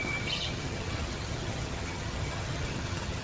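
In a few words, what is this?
bird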